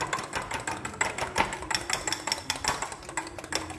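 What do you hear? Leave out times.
Fork beating eggs and milk in a ceramic bowl: a fast, steady clatter of the metal fork tapping against the bowl's sides.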